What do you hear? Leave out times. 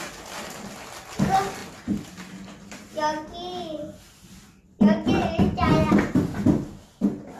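A young child talking in short phrases, over rustling and light knocks of cardboard being handled and fitted together.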